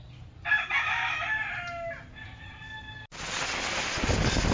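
A rooster crows, one long call starting just under a second in. About three seconds in it cuts to an electric drill boring into a PVC pipe, a loud steady grinding that builds toward the end.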